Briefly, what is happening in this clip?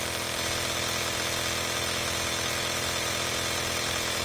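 Compressor nebulizer's electric air pump running continuously: a steady mechanical hum with an even hiss over it.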